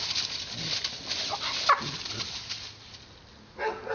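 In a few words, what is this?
puppy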